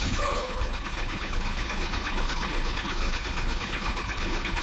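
Heavy truck's diesel engine idling steadily, heard through the dashcam inside the stopped truck's cab.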